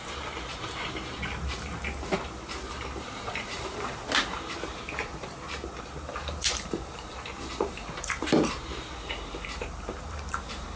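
Eating sounds: a metal fork clicking and scraping against a cardboard takeaway box and a paper cup, with chewing between. The clicks are scattered and faint, with a few sharper ones in the middle stretch.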